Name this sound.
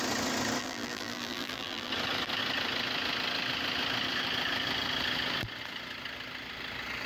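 car engine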